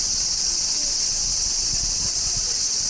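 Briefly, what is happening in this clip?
Steady high-pitched insect chorus.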